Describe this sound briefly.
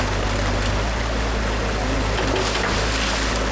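Compact excavator's diesel engine running steadily while the bucket tears branches and mud out of a beaver dam, with repeated sharp cracks and knocks of wood. Water rushes underneath.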